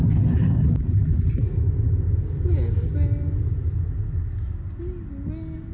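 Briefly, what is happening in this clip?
Steady low road and engine rumble inside a moving car's cabin.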